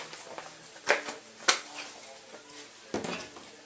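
A few short knocks and clatters of kitchen containers and utensils being picked up and set down on a table, the loudest about two and a half seconds in.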